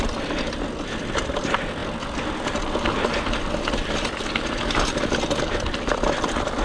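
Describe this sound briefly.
Mountain bike rolling along a dirt trail: a steady rush of tyre and wind noise, with scattered clicks and rattles from the bike over rough ground.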